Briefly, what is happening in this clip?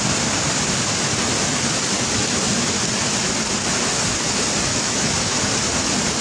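Heavy wind-driven tropical downpour: a steady, loud rush of rain pouring down.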